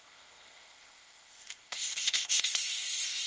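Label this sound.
handling noise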